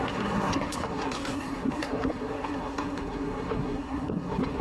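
Fireworks going off: an irregular run of sharp pops and cracks, with the loudest bangs in the second half.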